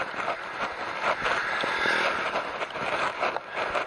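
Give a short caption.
Riding noise of a bicycle on an asphalt road.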